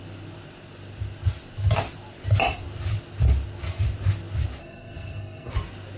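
Spatula stirring chocolate-coated puffed rice in a glass bowl: irregular scrapes and knocks against the glass, starting about one and a half seconds in.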